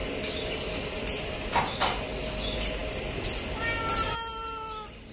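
A cat meows once, a drawn-out call about three and a half seconds in that falls slightly in pitch. There is a short knock about one and a half seconds in.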